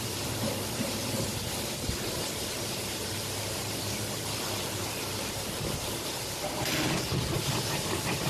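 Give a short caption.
Electric pedestal fan running steadily, a low hum under a hiss of moving air.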